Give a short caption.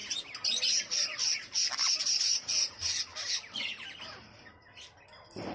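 Sun conures calling.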